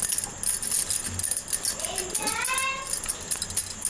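A cat meows once, a rising call a little after two seconds in, over a light, continuous crackling and clicking of hands squeezing sticky dough.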